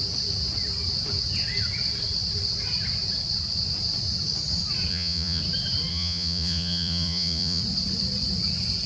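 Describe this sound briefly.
Insects droning steadily on one high pitch.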